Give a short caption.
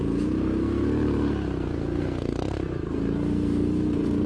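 Pit bike engine being ridden hard up a rough trail, revving up and dropping back again and again.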